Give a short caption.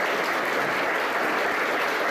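Audience applauding.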